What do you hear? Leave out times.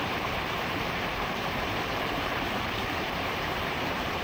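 Stream water running steadily.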